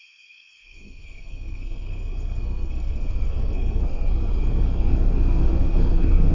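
Crickets chirping steadily. About half a second in, a low car-engine rumble comes in under them and grows steadily louder.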